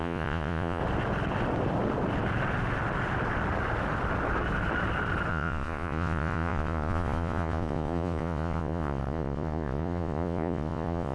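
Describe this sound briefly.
Yamaha Virago XV1100's air-cooled V-twin engine running steadily at speed, under loud wind noise on the microphone.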